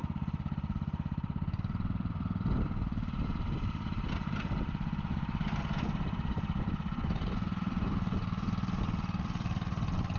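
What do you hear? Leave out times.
MTZ-09N walk-behind tractor's small single-cylinder engine running steadily.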